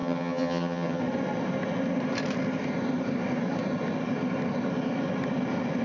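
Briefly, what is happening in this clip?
Oil burner running steadily, its flame blasting out of a pipe into a burning VCR, with a few sharp cracks from the burning VCR.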